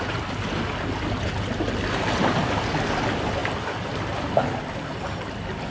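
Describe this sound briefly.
Sea water washing against the shore.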